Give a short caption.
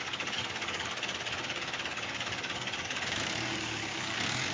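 New Holland 640 75 hp tractor's diesel engine running steadily at idle with an even, rapid clatter.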